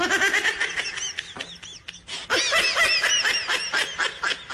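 Laughter in two long runs of quick ha-ha pulses, about six a second; the second run starts about halfway through.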